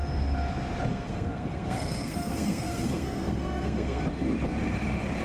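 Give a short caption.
JR Kyushu KiHa 47 diesel railcar passing slowly at close range, its diesel engine running loudest as it goes by, with wheels squealing on the curves and points.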